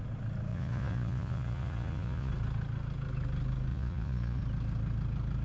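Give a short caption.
Street traffic.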